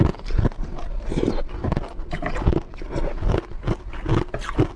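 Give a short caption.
Close-miked chewing and crunching of powdery, slushy shaved ice: a dense, irregular run of crisp crunches, with a spoon scraping the ice in a plastic tub.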